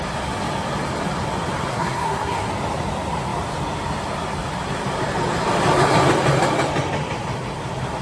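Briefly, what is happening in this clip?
Train hauled by a ČD class 182 electric locomotive rolling past, a steady rumble and rattle of wheels on the rails.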